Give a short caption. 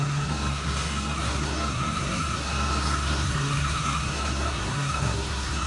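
A Bombardier CRJ-900 regional jet's twin rear-mounted turbofans running at taxi power as it pulls up to the gate. A steady high whine sits over a low rumble.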